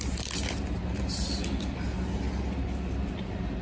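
Trading-card pack wrapper crinkling and tearing open, in two short crackly bursts within the first second and a half, followed by quiet handling.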